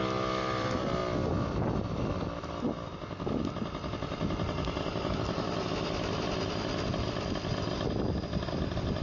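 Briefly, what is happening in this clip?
An engine running over a continuous noisy rumble.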